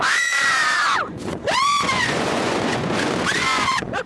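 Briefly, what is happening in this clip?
Two women screaming on a Slingshot reverse-bungee ride as it flings them skyward.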